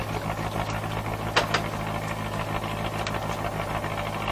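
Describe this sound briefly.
Engine of a passing odong-odong, a small motor fishing boat, running steadily with an even low hum.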